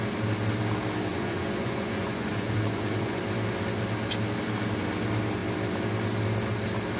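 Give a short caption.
Goldfish aquarium running: water bubbling and trickling continuously over a steady low hum from the tank's aeration equipment.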